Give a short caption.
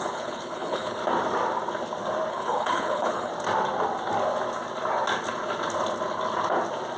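Wooden spoon stirring food in a metal pot over a steady sizzle of frying.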